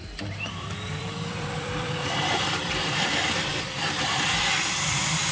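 Vacuum cleaner switched on and running, its motor rising in pitch over the first couple of seconds as it spins up, then a steady suction rush as the hose sucks drilling dust out of a drilled hole in concrete.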